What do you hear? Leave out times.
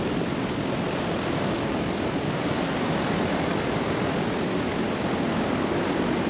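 Steady rush of flowing water.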